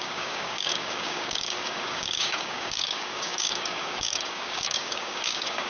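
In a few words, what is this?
ratchet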